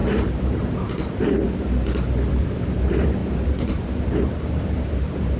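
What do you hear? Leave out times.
Computer clicks, about seven short sharp ones at irregular intervals, as answers are picked and the next question is opened in an on-screen test.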